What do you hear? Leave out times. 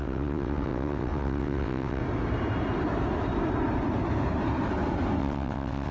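Radio-controlled model airplane flying overhead.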